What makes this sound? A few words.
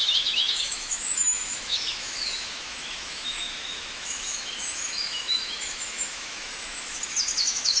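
bird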